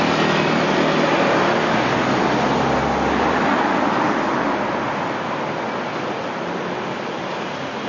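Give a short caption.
Electric multiple-unit passenger trains running past on the line.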